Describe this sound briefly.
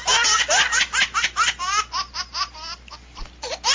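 Dubbed laughter.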